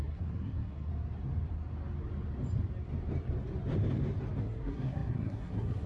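Rumble of a T1 subway train running through a tunnel, heard from inside the car, with wheels on the rails and a louder swell about three and a half seconds in.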